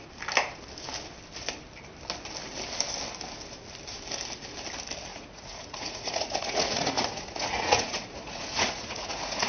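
Cellophane wrapping crinkling in irregular crackles as it is handled and pulled off a reverse-osmosis filter cartridge, getting busier in the second half.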